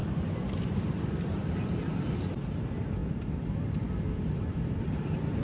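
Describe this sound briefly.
Airliner cabin noise: a steady low drone of jet engines and airflow, heard from a passenger seat in flight.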